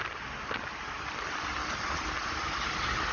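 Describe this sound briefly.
Road traffic noise heard from a moving vehicle.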